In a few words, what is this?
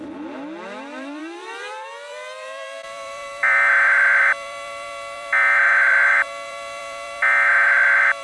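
emergency alert siren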